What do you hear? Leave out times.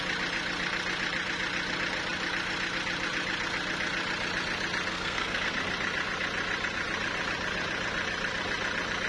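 Sawmill engine running steadily at idle while the log is being positioned.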